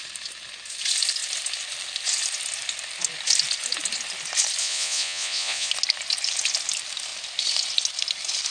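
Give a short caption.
Marinated chicken 65 pieces frying in hot oil in a kadai.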